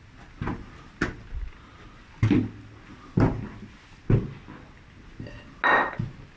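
Footsteps and scuffs on a rock floor in a narrow cave passage: six short, uneven knocks about a second apart, with a short echo of the rock around them. The loudest knock comes about five and a half seconds in.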